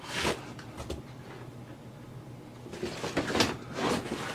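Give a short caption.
Hook-and-loop (Velcro) being peeled apart and pressed back as a pouch is taken off and put back on the loop panel inside a nylon backpack lid. It comes as a few short tearing rasps.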